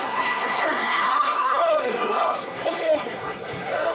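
Boxing crowd shouting and calling out, many voices at once, reacting to a knockdown; one voice holds a long note through the first couple of seconds.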